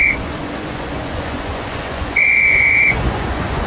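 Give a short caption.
A whistle blown in separate steady blasts, each holding one pitch.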